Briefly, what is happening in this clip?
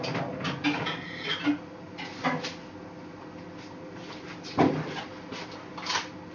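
Scattered clicks, taps and rustling of hard plastic action-figure parts being handled.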